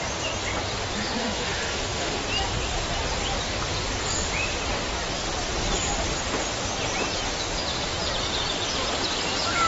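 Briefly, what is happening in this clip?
Outdoor nature ambience: scattered bird chirps and short calls over a soft, steady background.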